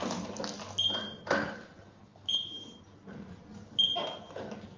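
Xiaomi Ninebot Mini self-balancing scooter giving a short high beep about every second and a half, with scattered knocks and scuffs as a rider steps onto it.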